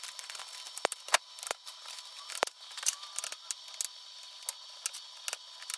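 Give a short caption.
Black plastic cable drag chain being worked by hand, its links and snap-in crossbars clicking as they are pressed shut over the cables. The small clicks come in a quick, irregular run with no steady rhythm.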